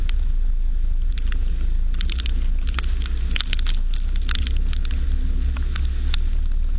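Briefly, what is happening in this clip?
A car driving through deep floodwater, heard from inside the cabin: a steady low rumble with dense crackling and spattering as the spray hits the bodywork and windscreen.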